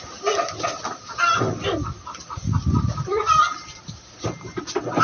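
Chickens clucking: a string of short, pitched calls repeated irregularly, several within a few seconds.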